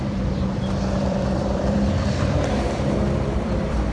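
A motor vehicle's engine running in street traffic: a steady hum that starts just after the beginning and dies away near the end.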